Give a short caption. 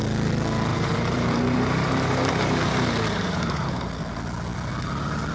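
Honda CB400 motorcycle engine running at low speed in stop-and-go traffic, its pitch rising and falling again and again as the throttle is opened and closed.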